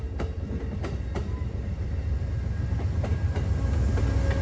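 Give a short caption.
Amtrak Downeaster passenger train passing close by: a steady low rumble with the wheels clicking over rail joints as the passenger cars go past.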